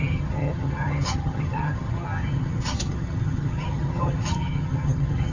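Truck engine heard from inside the cab while the truck creeps forward, a steady low drone that grows louder and firmer about four seconds in. A few sharp clicks and a faint voice sound over it.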